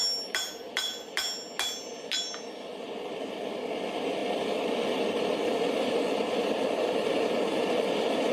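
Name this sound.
hammer and anvil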